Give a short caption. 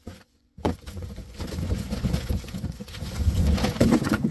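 A large cardboard shipping box being handled and tipped: a few short knocks and rustles.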